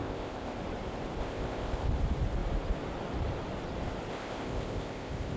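Blizzard wind blowing hard and steadily, gusting with low rumbles of wind buffeting the microphone about one and a half seconds in and again near the end.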